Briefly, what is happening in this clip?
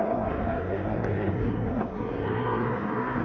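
A 40 hp outboard motor on a 14 ft aluminium boat accelerating hard from rest and running at speed.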